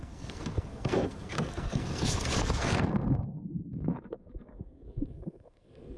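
Water splashing and sloshing loudly around a Hobie kayak as it is rolled over in the water. A little past a third of the way in the splashing cuts off abruptly, leaving a muffled low rumble with scattered knocks for about three seconds.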